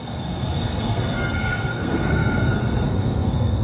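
METRORail light rail train passing close by, a steady rumble that grows louder as it goes by, with thin higher tones above it in the middle.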